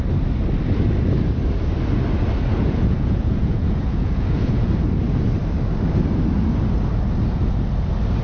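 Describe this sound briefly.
Car driving along: a steady low rumble of tyre and road noise.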